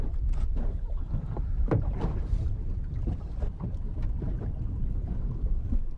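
Wind buffeting the microphone with a steady low rumble, and water slapping against the hull of a small boat.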